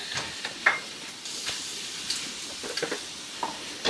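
Sporadic light clicks and knocks, with a sharp click about a second in and a short louder cluster of sounds near the end.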